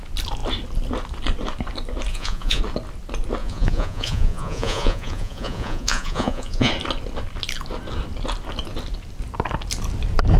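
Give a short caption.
Close-miked eating sounds of a person chewing ugali, stewed cabbage and beef: a steady run of wet smacking and chewing clicks.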